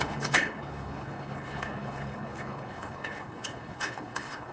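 Light metallic clicks and ticks of a wrench and the carburetor's long 8 mm mounting bolts being worked loose on a Briggs & Stratton lawn tractor engine: a sharper click about half a second in, then a run of irregular ticks near the end. A low steady hum sits underneath.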